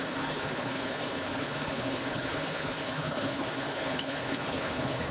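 Doosan DNM-400 CNC vertical machining center running: a steady whirring hum with a constant mid-pitched tone.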